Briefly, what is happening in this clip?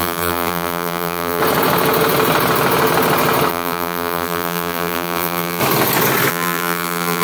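Sonalika DI 745 tractor's three-cylinder diesel engine running steadily as the tractor drives with a tine cultivator.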